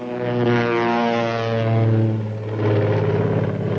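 Propeller engines of a twin-engine light plane droning steadily at take-off and climb power, the drone dipping and shifting pitch partway through.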